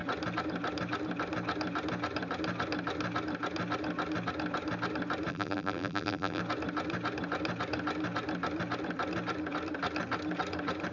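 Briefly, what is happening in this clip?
Domestic electric sewing machine stitching cotton seersucker, running steadily at speed with a rapid, even needle clatter and motor hum.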